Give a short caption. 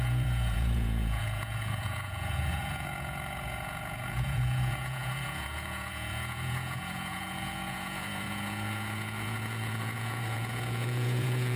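Classic racing sidecar outfit's engine pulling hard at racing speed, its pitch climbing through each gear and dropping back at every upshift, several times over, over a steady rush of wind noise.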